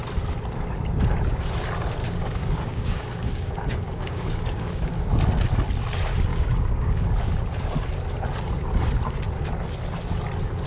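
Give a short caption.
Wind noise on the microphone, with water washing along the hull of a sailboat under way.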